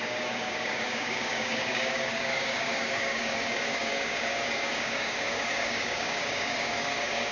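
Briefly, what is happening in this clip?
Band sawmill running and cutting through an acacia log: a steady machine whine with several held tones.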